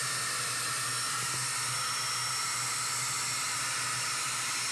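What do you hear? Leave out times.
A loud, steady whir of a small electric motor with a rushing airy hiss.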